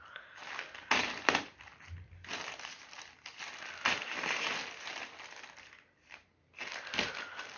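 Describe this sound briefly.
Plastic packaging crinkling and rustling in irregular bursts as a parcel is unboxed by hand.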